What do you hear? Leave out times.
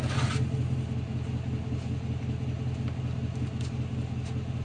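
Pickup truck engine idling steadily. Over it.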